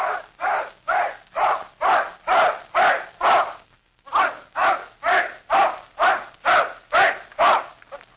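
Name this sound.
dog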